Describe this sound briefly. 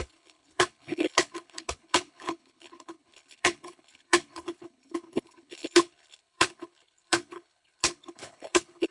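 Machete blade chopping into green bamboo poles.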